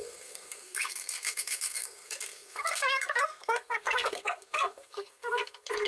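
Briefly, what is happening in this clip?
Snail shells clattering and scraping against an aluminium pot as they are tipped in and stirred, in repeated spells of rattling with short ringing tones and quieter gaps between.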